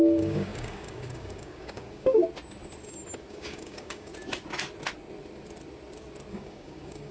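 Epson L120 inkjet printer mechanism working in short spurts: a brief motor whir right at the start, another about two seconds in, then a few sharp clicks and clacks around four and a half seconds in.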